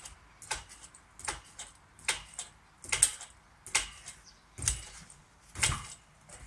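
Garden trampoline taking a child's bounces: a landing on the mat and springs about eight times, a little under a second apart.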